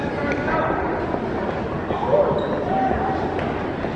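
Crowd chatter and talking voices echoing in a basketball arena, with a few basketballs bouncing on the hardwood court.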